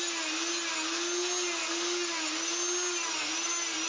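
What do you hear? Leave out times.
Steel multitool blank being wet-sanded on an abrasive strip, starting with a burst of rapid, even rubbing strokes. After a short break a small electric power tool runs steadily for most of the rest.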